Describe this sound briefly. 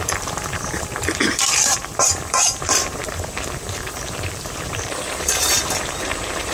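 Flat metal spatula stirring and scraping a simmering pumpkin-and-potato curry in an iron kadai.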